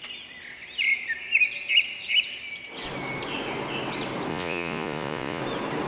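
Small birds chirping, repeated short rising-and-falling chirps in the background. About halfway in, a steady background noise comes up and carries on under the chirps.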